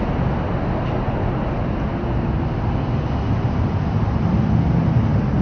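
Steady street traffic noise: a low rumble of passing cars, growing a little louder near the end.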